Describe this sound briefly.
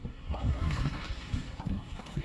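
Hooked snook splashing at the water's surface beside a paddleboard, with wind buffeting the microphone.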